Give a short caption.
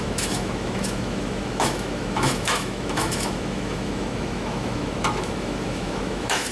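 Engine-bay panels of a Ferrari 360 Modena being set back into place by hand.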